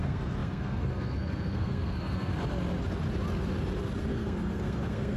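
Busy street traffic: a loud, steady din of vehicle engines and road noise.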